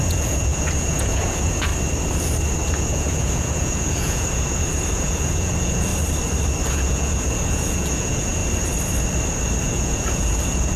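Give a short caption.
Crickets trilling steadily at two high pitches, over a low steady rumble.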